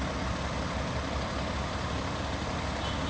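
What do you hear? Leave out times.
Steady low rumble of idling diesel fire engines.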